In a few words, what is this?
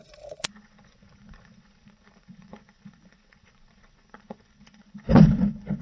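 water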